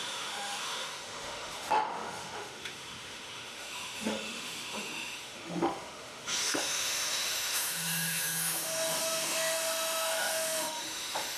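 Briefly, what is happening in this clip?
Workshop sounds of hand assembly on stainless steel parts.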